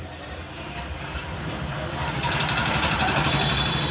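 A vehicle engine running in the background, growing louder from about halfway through.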